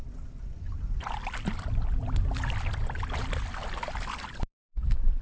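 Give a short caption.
Hands splashing and sloshing in shallow muddy water while groping for fish, with a low wind rumble on the microphone.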